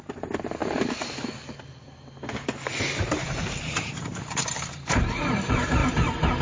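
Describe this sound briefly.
Volvo 945's turbocharged 16-valve redblock four-cylinder on E85 being started cold at 26°F.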